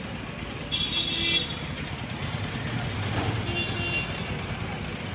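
Street traffic, a steady low rumble of passing vehicles, with a short high horn toot a little over half a second in.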